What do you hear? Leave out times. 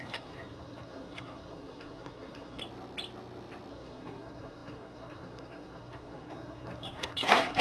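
Forty-day-old chicks in a brooder.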